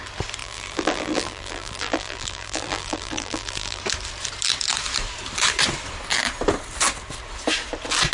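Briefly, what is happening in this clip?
Clear plastic wrapping sheet crinkling and rustling as it is handled and pulled off a cardboard carton, in irregular crackles, some sharp and loud.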